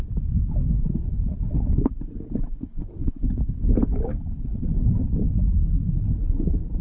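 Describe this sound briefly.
Scuba diver breathing underwater through a regulator: the exhaled air bubbles out past the camera in long, loud, low stretches, with a few brief lulls between breaths and scattered small clicks.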